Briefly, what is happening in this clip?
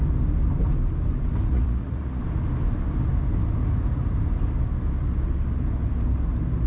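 Mazda ND Roadster's four-cylinder engine pulling the car along, heard from the open cockpit over tyre and road noise.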